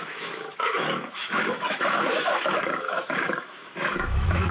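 Lions roaring and growling in a fight, in ragged bursts, with a deep, loud rumble coming in about four seconds in.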